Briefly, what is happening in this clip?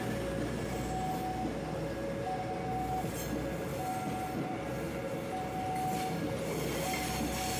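Railink airport train cars rolling past at a level crossing.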